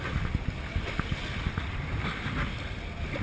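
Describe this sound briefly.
Water rushing and slapping against the wooden hull of a GP14 sailing dinghy under way upwind in chop, with irregular short splashes over a steady wash. Wind rumbles on the microphone underneath.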